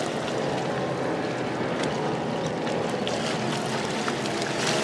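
Steady sizzling and faint crackling of pomfret fish grilling in a wire basket over a charcoal barbecue as cooking oil is drizzled onto them.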